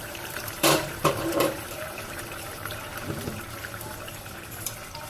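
Thick curry simmering in a stainless-steel pot, a faint bubbling. A sharp clink comes about half a second in and is the loudest moment, followed by two lighter knocks.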